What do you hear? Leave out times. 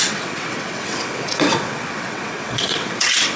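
Large metal cookie scoop working through thick muffin batter.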